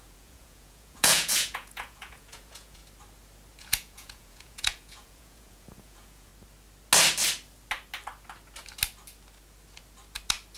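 Marushin COP .357 four-barrel airsoft derringer firing three shots, about six and five seconds apart, each a sharp pop followed by a few lighter clicks. The long gaps between shots come from its very heavy trigger pull.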